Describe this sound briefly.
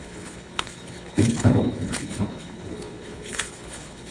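Hands untying a knotted cloth snake bag and peeling blue tape off it.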